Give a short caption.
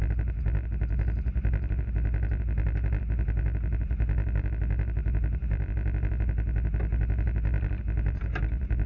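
Off-road vehicle's engine and driving noise heard through a camera mounted on its hood, moving along a rough dirt trail.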